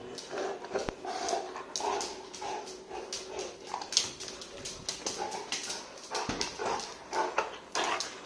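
Golden retriever whining in short, repeated bursts with a red rubber toy held in its mouth.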